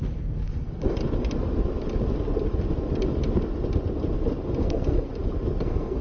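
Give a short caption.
Mack Granite snowplow truck running at road speed while its plow and wing push and throw snow: a loud, steady rushing noise over the diesel engine's drone.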